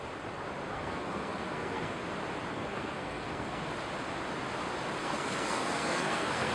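Mediterranean surf washing onto a sandy beach, a steady rush of waves that swells louder over the last few seconds.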